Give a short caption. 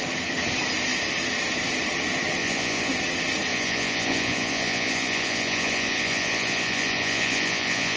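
Horizontal band sawmill blade cutting lengthwise through a babul log as the carriage feeds it, a steady, loud, high-pitched saw noise over the hum of the electric drive.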